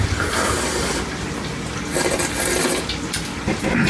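Two people sipping and slurping hot coffee from mugs, the loudest slurp about two seconds in, with a few soft clicks near the end.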